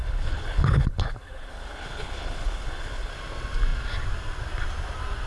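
Low rumble of wind and handling noise on a camera carried at a walk, over the background noise of a shopping mall. A short loud burst comes about half a second in.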